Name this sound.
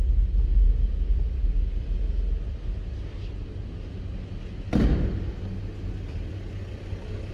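truck engine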